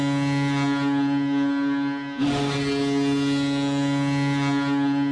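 Ice hockey arena goal horn, the same horn recording Boston uses, sounding two long, deep, steady blasts. The first breaks off about two seconds in and the second follows at once.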